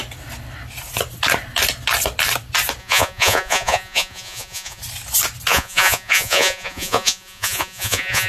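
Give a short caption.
A stiff tarot deck being shuffled by hand: a quick, irregular run of soft card clicks and slaps, broken by a few short pauses.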